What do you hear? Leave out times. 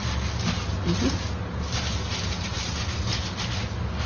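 Gloved hand handling and arranging marinated chicken pieces in a ceramic bowl, over a steady low hum.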